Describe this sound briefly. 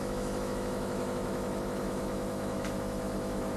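Philips EP2220 bean-to-cup espresso machine's pump humming steadily as it pushes water through the ground coffee while brewing an espresso shot.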